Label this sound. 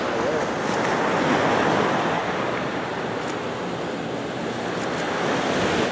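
ocean waves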